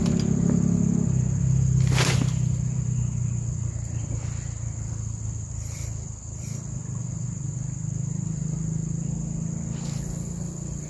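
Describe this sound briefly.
Insects droning steadily at a high pitch.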